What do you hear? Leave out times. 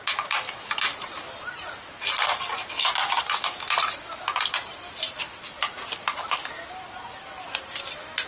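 Irregular clicks and clatters of an AA battery being fitted into and moved about in the slots of a YAZAWA MW01SV handheld battery checker.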